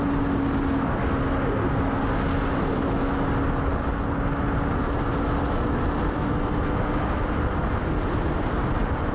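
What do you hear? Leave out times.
Yamaha FZ6 motorcycle's inline-four engine cruising at steady highway speed, a steady engine note under heavy wind rush on the microphone.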